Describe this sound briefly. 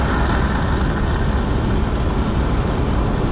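Automatic car wash heard from inside the car: a steady drone of wash machinery with a faint hum, as hanging cloth wash strips sweep over the windshield.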